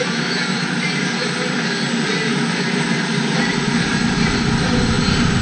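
Milling machine running as a 90-degree double-sided end mill cuts a spline groove along an axle shaft held in an indexing head: a steady mechanical hum and hiss with a constant high whine. A lower rumble comes in a little past halfway.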